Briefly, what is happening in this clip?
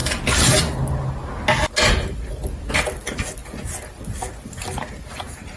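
Thick wet paint squishing and ticking as it is scraped together with a spatula and worked under a glass muller on a glass slab.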